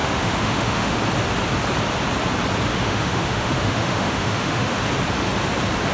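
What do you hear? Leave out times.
Water rushing steadily down a waterfall partly iced over in winter.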